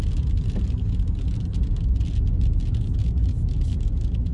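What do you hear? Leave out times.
Car cabin noise while driving on a wet road: a steady low rumble of engine and tyres.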